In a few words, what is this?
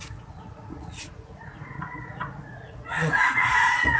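rooster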